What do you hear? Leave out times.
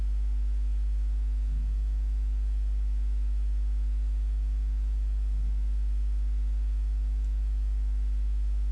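Steady low electrical hum with a ladder of fainter overtones above it, typical of mains hum picked up in a voice recording. A few faint short sounds come now and then.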